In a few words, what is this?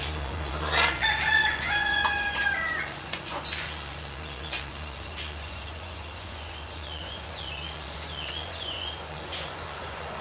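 rooster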